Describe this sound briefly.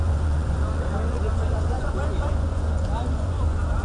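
A car engine running with a steady low hum, beneath a crowd's indistinct chatter.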